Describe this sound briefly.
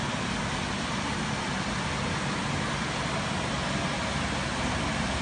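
Old Heil gas furnace running: a steady low hum and rush of air from its blower fan, which is failing and not spinning fast enough to move enough air.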